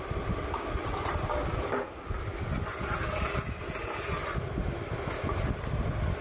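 A stainless steel dog bowl is set down on a tile floor with a sharp clack about one and a half seconds in, then handled against the floor, over a steady low rumble.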